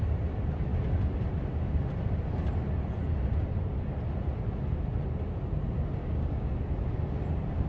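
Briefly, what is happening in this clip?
Steady engine and road noise of an HGV lorry driving along at speed, heard inside the cab, heaviest in the low rumble.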